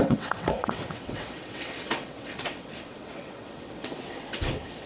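Handling knocks as a camera is moved and set down on a wooden table: several sharp clicks and knocks in the first second, then a few faint scattered clicks and light kitchen clatter.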